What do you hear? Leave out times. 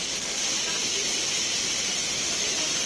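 Heavy rain falling steadily on a paved street, a constant hiss without a break.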